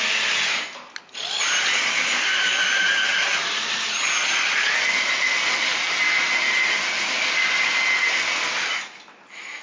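Hydraulic pump and valves of a 1/14 JDMODEL EC360 V2 hydraulic RC excavator running as the machine is worked: a high motor whine whose pitch shifts as the controls are moved. It drops out briefly about a second in and again near the end.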